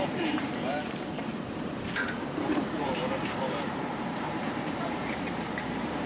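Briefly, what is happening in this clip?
Chicken, onion and carrot sizzling steadily in a large wok, with a few sharp metal scrapes of a spatula against the pan, under background chatter.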